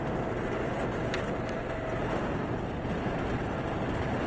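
Go-kart's small engine running steadily at speed, heard from the driver's seat.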